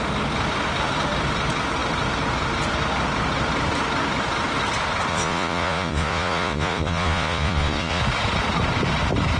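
Fire engines running steadily with a continuous low mechanical noise. From about halfway through, gusts of wind buffet the microphone unevenly.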